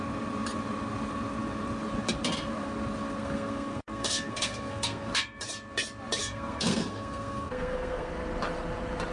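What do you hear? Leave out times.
Metal cookware clanking on a carbon-steel wok over the steady noise of a gas wok burner.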